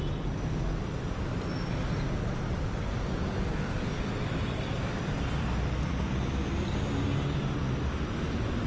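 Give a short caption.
Street traffic: a steady low rumble of passing cars, vans and motorbikes.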